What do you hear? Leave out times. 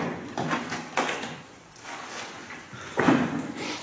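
A series of loud, echoing thuds.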